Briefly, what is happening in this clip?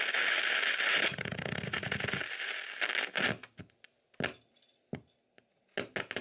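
Hiss and static from the speaker of a Hitachi TRK-5320E mono radio cassette recorder (about 1977). It swells and fades and at times gains a deeper rumble as the tone and volume knobs are turned. Sharp crackles and clicks break in.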